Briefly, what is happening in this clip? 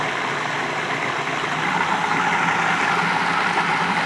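Food processor motor running steadily as its blade churns cultured cream into butter.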